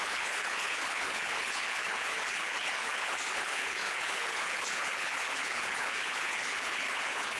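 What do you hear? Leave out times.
Large audience applauding.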